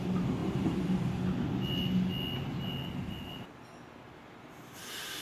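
A Sydney Trains Waratah (A set) electric train running through the station with a loud, steady rumble and hum that drops away suddenly a little past halfway. Over it come four evenly spaced high beeps, the door-closing warning of the train at the platform before it departs. A hiss rises near the end.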